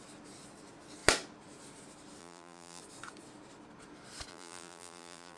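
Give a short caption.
Plastic earbud charging case of the Oladance OWS Pro being handled.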